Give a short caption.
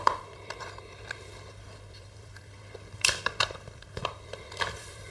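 Small plastic packaging crinkling and tearing as a part is unwrapped by hand, in short irregular bursts with light clicks of handled parts.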